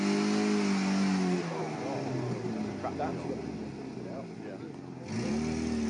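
Classic sports car's engine pulling hard up a steep muddy climb. The note holds steady, falls away after about a second and a half, then rises again and holds near the end.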